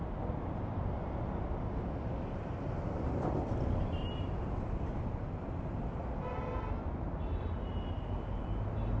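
Kawasaki Z900 ridden at an even pace, a steady rush of engine and wind noise with no revving. A short horn toot sounds about six and a half seconds in, with a few thin high beeps around it.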